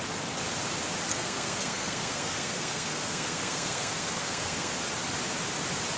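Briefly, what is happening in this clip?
Steady, loud rush of flowing water, an even hiss and roar that does not change.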